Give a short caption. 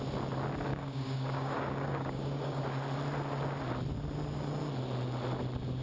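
Parrot AR.Drone quadcopter's electric motors and propellers whirring loudly and steadily at close range, the pitch wavering up and down as the motors change speed in flight.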